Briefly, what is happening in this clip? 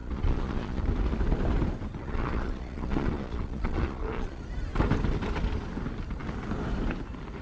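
Mountain bike rolling fast down a dirt and gravel trail: tyre noise over the gravel with frequent knocks and rattles from the bike over bumps, and wind on the microphone.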